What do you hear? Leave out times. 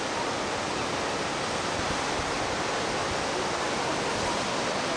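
Distant ocean surf breaking on rocks: a steady, even wash of noise.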